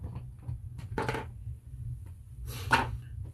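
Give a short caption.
Light knocks and handling noises of plastic action figures being moved and set down on a tabletop.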